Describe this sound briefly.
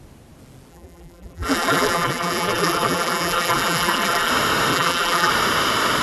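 Hot air balloon's propane burner firing in a single blast.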